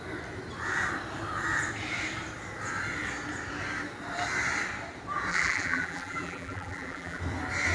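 Blue-and-yellow macaws squawking: a string of short, harsh calls repeating about once a second.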